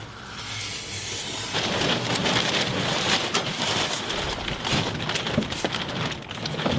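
Dense rustling and crackling as insulated concrete form foam blocks are handled and shifted among plastic sheeting, with many small clicks. It starts about one and a half seconds in, after a quieter stretch with a low hum.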